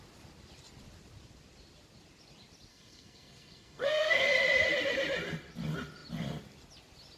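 A horse neighing: one long whinny starting about three and a half seconds in and lasting over a second, followed by two shorter, lower calls.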